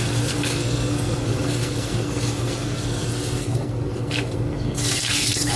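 Kitchen faucet running into a bowl in the sink while hands wash the food in it, the water splashing louder near the end. A low steady hum runs underneath.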